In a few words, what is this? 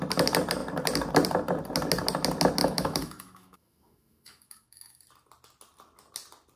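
pouring water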